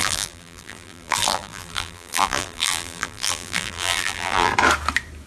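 Hand pressing into and pulling apart clear, watery slime in a plastic tub: irregular wet crackles and pops, with a longer crackling stretch near the end.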